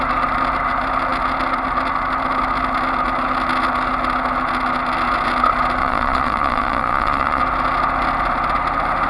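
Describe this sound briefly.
Motorcycle engine running steadily at cruising speed, with wind and road noise on the bike-mounted camera's microphone.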